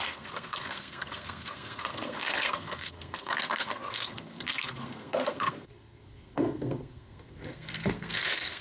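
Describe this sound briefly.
Plastic pantry storage canisters and food packaging being handled on a countertop: irregular clicks and knocks of lids and containers, with some crinkling.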